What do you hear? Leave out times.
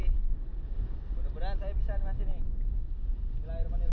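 Wind rumbling steadily on the microphone.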